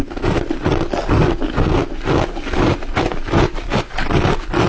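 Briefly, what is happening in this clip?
Close-miked crunching and chewing of chunks of frozen ice coated in matcha powder, bitten off and chewed between the teeth in a dense, continuous stream of crunches.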